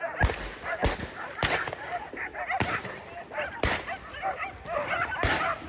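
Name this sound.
dogs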